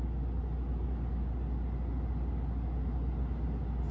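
Steady low rumble of background noise inside a parked car with the engine off, with no distinct events.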